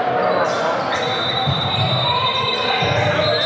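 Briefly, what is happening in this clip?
Basketball game in a large gym: balls bouncing on the hardwood court amid indistinct shouting and chatter from players and spectators, echoing in the hall.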